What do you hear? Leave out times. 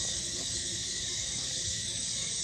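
Steady, high-pitched chorus of insects in the trees, over a faint low rumble.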